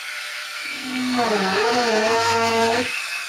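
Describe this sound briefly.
Small corded electric drill running with a steady high whine.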